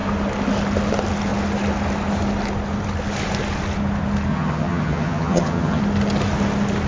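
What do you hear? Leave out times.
Rushing river water and wind noise with a steady low hum, over which scissors snip and crunch through a bait fish's fins and bones in a few short clicks.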